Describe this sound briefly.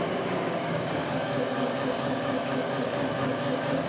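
Radio-controlled model construction machines running: a steady engine-like drone mixed with motor whine whose pitch shifts up and down from time to time.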